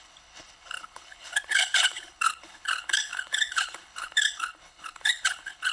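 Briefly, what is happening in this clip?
Bow drill.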